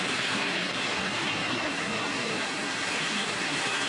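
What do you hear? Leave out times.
CSX intermodal freight train's cars, trailers on flatcars and double-stack containers, rolling past with a steady rumble of wheels on rail.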